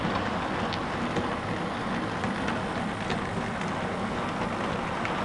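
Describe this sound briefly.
Model railway pannier tank locomotive and coaches running on the track.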